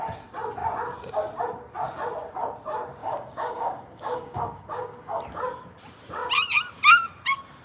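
Puppies yipping and whining in quick short calls, about three a second. Near the end they rise into a few higher, longer whines.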